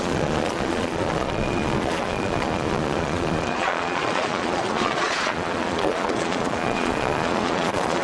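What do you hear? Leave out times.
Hurricane-force wind and driving rain making a steady rushing noise, with wind buffeting the microphone. A faint high tone comes and goes several times.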